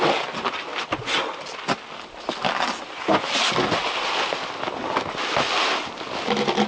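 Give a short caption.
Boots crunching and crackling over frozen snow and wood chips, with irregular sharp snaps, while a bark-covered log is handled.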